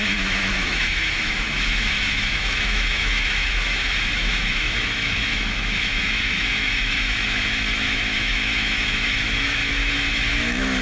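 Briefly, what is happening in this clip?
Dirt bike engine pulling hard up through the gears: the pitch climbs, drops at each shift, and climbs again, several times. Wind rushes loudly over the microphone throughout.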